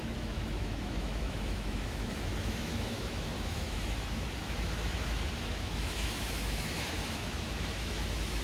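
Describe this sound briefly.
Heavy rain falling steadily in a city street, a continuous hiss.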